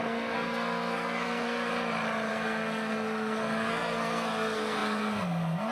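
Ford Super Duty pickup's Power Stroke diesel V8 running at steady high revs under full load while dragging a truck-pulling sled. Near the end the engine note dips, rises briefly, then falls away as the truck comes to a stop at the end of its pull.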